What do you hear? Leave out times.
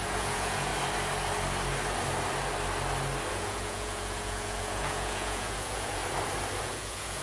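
Automatic deodorant-stick assembly machine running: the steady low hum and buzz of its vibratory bowl feeders, with the clatter of parts and mechanism over it.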